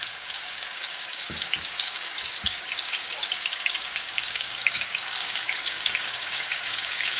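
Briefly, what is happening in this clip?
Raw meatballs sizzling in hot cooking oil in a frying pan, a steady dense crackle.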